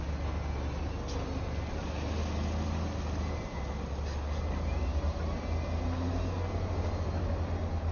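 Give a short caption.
Heavy diesel machinery working: dump truck and crawler bulldozer engines rumbling steadily, swelling and easing under load, with a few sharp knocks along the way.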